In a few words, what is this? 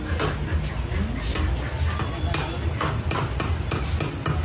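cleaver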